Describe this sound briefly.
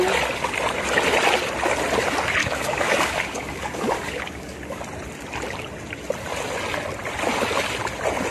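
Water sloshing and splashing around a person's legs as he wades through shallow water, swelling and easing in uneven surges with his strides.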